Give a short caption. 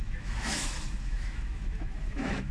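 Car running along a wet road, heard from inside the cabin as a steady low rumble of engine and tyres.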